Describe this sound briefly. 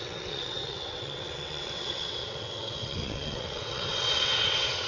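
MiG-21 Bison's Tumansky R-25 turbojet running at taxi power.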